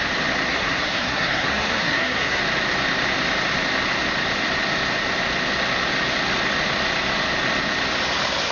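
A heavy vehicle engine running steadily, with a throbbing low rumble and a faint high steady whine above it.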